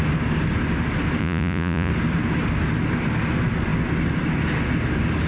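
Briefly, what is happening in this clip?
A fast boat's engines running steadily at speed, with the rush of the churning wake and wind.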